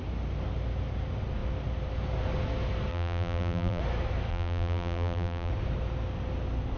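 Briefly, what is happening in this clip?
A boat's engine running steadily under way: a constant low drone with a thin steady whine above it, over an even rush of wind and water.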